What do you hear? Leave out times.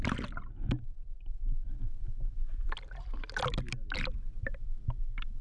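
Water sloshing and gurgling around an underwater camera.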